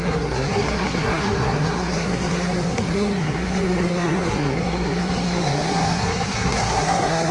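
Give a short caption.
Go-kart engine running at speed close to the microphone, loud and steady throughout, with a constant noisy rush over the engine note.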